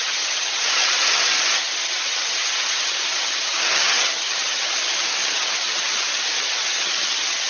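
Waterfall plunging into a pool inside a cave: a loud, steady rush of falling water, swelling louder twice, about half a second in and again around three and a half seconds in.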